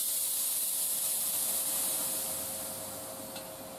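A loud hiss of compressed air venting from the standing ET4A electric multiple unit starts suddenly and fades away over about three seconds. A steady electrical hum from the train runs beneath it.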